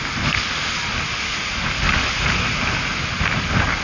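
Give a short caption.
Wind buffeting the microphone over a steady wash of ocean surf.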